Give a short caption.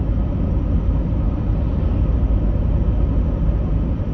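Steady low rumbling drone, loud and unchanging, with faint steady hum tones running through it.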